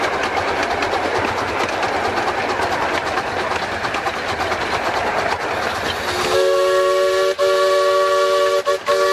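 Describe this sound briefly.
15-inch-gauge live-steam locomotive running along the track with a steady rolling rush of wheels on rail.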